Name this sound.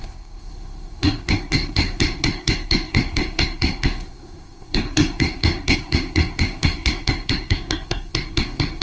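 leather beveler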